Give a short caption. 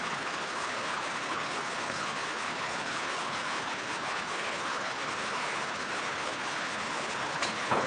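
Heavy rain falling steadily.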